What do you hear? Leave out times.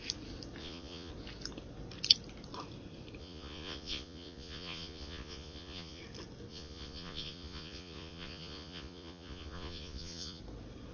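Close-miked eating sounds: sharp bites and crunches.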